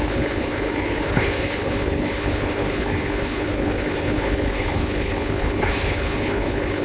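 Steady mechanical hum of an aquarium pump, with two short rushing noises, about one and a half seconds in and again about five and a half seconds in.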